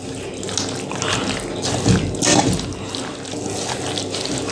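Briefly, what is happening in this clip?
Diced potatoes and vegetables with mayonnaise being mixed by hand in a stainless steel pot: soft wet squelching.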